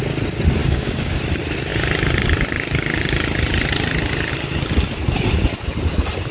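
Travel noise from a moving vehicle on the road: wind buffeting the microphone over a running engine, a continuous choppy rumble.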